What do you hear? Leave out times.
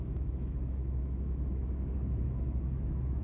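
Steady engine and road noise heard from inside the cabin of a 2002 Toyota car cruising at about 60 to 70 km/h, a low even rumble.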